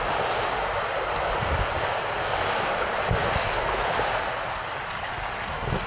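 Footsteps in fresh snow, heard as soft, irregular thuds under a steady rushing background noise.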